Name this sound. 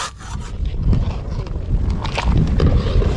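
goat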